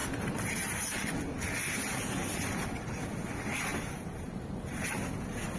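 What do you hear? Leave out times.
Plastic wrapping and foam packing bags rustling and crinkling as wrapped plastic ceiling-light frames are handled in a cardboard box. The sound comes in irregular bursts.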